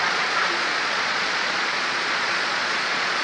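Rain falling steadily, a loud, even hiss.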